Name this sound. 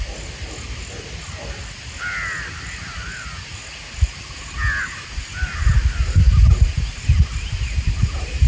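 crow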